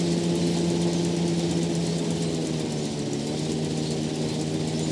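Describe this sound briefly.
Fordson Super Dexta's three-cylinder diesel running under steady load, powering a JF MS5 side-mounted combine harvester threshing wheat.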